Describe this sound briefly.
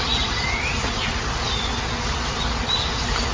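Steady heavy rain falling.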